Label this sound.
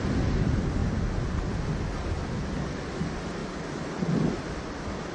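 wind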